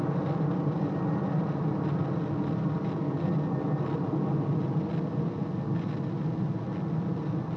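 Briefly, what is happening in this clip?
Aircraft engines droning in the sky: a steady hum of several tones that slowly fades and drifts slightly lower in pitch as the plane moves away.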